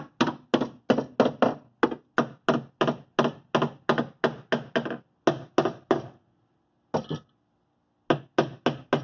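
A hammer striking the car's dented inner wheel-housing sheet metal, about three blows a second, while a cable power puller holds the panel under constant tension to draw it back out. The blows stop for about two seconds past the middle, with a single blow in the gap, then resume.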